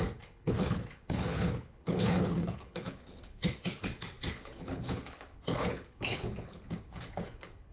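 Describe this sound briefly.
Hammer striking a porcelain floor tile to break it up and chip it out: a long run of sharp knocks and cracks at uneven spacing, some coming in quick bursts.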